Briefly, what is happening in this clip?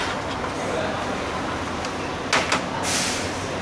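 Serving utensils clinking on metal trays and plates at a curry counter.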